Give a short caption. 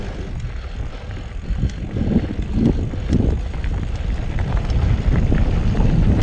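Mountain bike ridden along a trail, with wind buffeting the microphone and rattling and clicking from the bike.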